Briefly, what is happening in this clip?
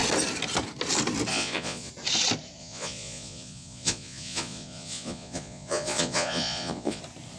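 Thin plastic packaging tray rustling and crinkling as a toy foam-dart blaster is handled and pulled from it, in irregular bursts with sharp clicks and knocks of hard plastic.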